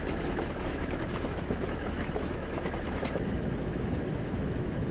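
A vehicle driving over a wooden plank bridge: a steady engine and tyre rumble with the loose planks knocking and clattering under the wheels. The higher hiss drops away a little after halfway.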